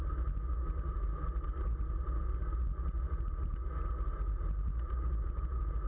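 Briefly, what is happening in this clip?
Wind buffeting the microphone of a camera mounted on a road bike while riding, a loud steady rumble with road and tyre noise beneath.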